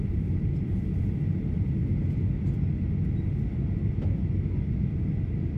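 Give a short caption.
Steady cabin roar inside a Boeing 737-800 on its descent to land: the low rush of its CFM56-7B jet engines and the air over the fuselage, with a thin, steady high whine above it.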